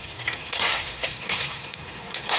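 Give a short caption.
Bamboo grass being cut by hand with a blade.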